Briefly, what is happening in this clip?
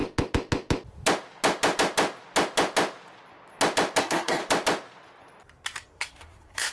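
AR-15 rifle with an Armalite tunable muzzle brake, firing semi-automatic.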